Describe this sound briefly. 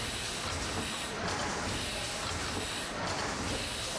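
Bratch steam pumping engine running.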